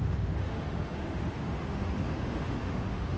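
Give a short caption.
City street traffic: a steady hum of vehicle engines.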